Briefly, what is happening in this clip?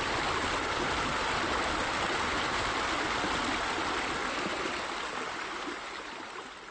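Steady rush of water spilling over a spa's edge into a pool.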